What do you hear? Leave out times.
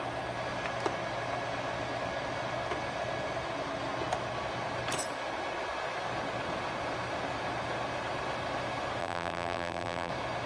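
1992 Kingston Heavy Duty 24 gap-bed engine lathe running, a steady hum and gear whine from the headstock and feed gearing. A handful of sharp clicks and clanks stand out as the carriage apron's levers and handwheel are worked.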